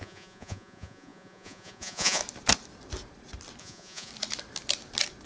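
Stiff chromium trading cards being handled and laid down on a stack on a table: a scatter of light sharp clicks and taps, busiest a little before the middle and again near the end.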